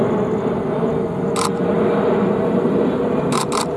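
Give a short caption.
Steady roar of a Boeing 777-200LR's twin GE90 turbofans passing overhead on approach to land, with a steady tone running through it. Camera shutter clicks over it.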